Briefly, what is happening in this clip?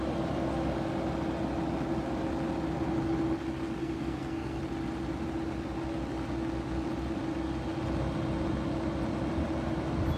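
Steady mechanical drone from a parked turboprop airliner, one constant tone with overtones over a wash of rain noise.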